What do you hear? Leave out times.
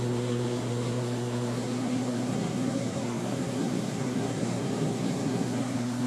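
Beechcraft Bonanza's piston engine and propeller droning steadily at cruise, heard inside the cabin.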